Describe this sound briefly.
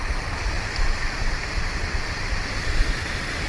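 Whitewater rapids rushing steadily around a kayak.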